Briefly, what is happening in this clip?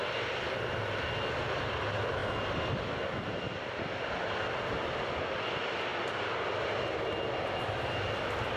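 Boeing 777-200ER's twin jet engines running at taxi power as the airliner rolls slowly on the taxiway: a steady jet rumble and rush with a thin, steady high whine.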